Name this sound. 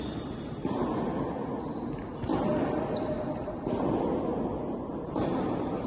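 tennis ball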